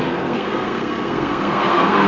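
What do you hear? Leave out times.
Wooden sugar-mill wheel creaking and groaning as it turns, in long pitched groans that swell and fade, heard on an old optical film soundtrack.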